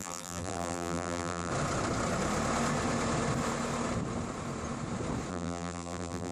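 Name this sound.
excavator engine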